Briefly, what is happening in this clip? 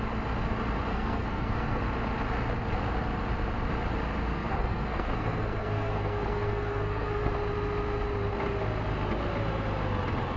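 Motorcycle engine recorded by a bike-mounted camera, its pitch rising and falling with throttle and gear changes on a climbing, twisting road.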